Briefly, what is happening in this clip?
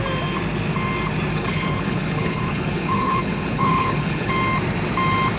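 Truck reversing alarm beeping at a steady, even rate over a continuous low engine rumble.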